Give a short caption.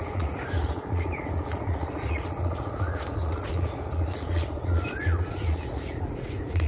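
Small birds chirping in the open.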